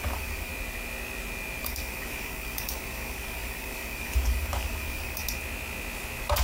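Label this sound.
computer mouse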